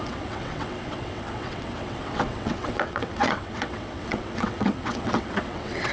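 Irregular sharp clicks and knocks of hard parts as the upper intake plenum of a 4.3 L Vortec V6 is worked loose and lifted off the engine. They start about two and a half seconds in, after a steady low background hum, and die away near the end.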